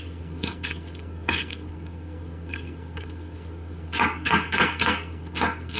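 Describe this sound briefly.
Kitchen knife chopping onion on a wooden cutting board.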